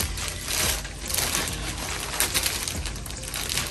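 Thin clear plastic bag crinkling and rustling in irregular bursts as a shoe is handled inside it and pulled out.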